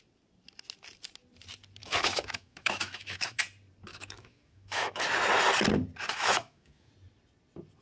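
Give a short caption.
Handling noise from parts being pulled out of a polystyrene foam packing insert and plastic wrapping: several separate bursts of rubbing, scraping and rustling with short quiet gaps between them.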